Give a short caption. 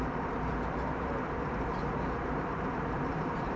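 Airbus A321neo cabin noise in cruise: a steady rush of air over a low engine hum.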